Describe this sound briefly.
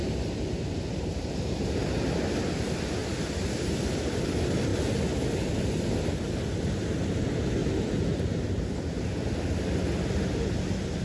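Gulf of Mexico surf breaking and washing up a sandy beach, steady throughout, with wind buffeting the microphone.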